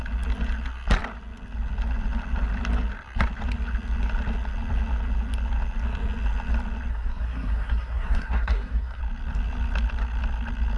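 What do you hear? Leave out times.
Mountain bike running down a dirt singletrack: a steady rushing of wind on the microphone and tyres on dirt, with the bike rattling and a few sharp knocks along the way.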